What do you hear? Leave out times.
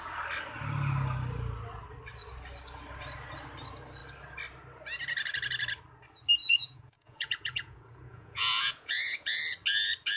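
Cucak keling (Asian glossy starling) singing a varied run of chirps, rapid trills and high whistles, phrase after phrase with short pauses between.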